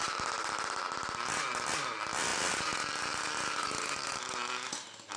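Small single-cylinder model combustion engine of an RC pulling truck idling with a fast, rattling putter. It falters and turns uneven near the end.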